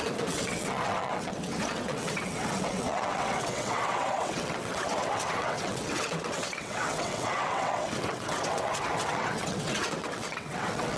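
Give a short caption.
Automated rigid-box forming machinery running: a steady mechanical noise with a dense, irregular clatter of clicks and knocks.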